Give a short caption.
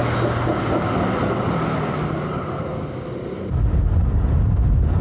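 Z3-class tram running past close by: steady running noise with a low hum and a faint whine.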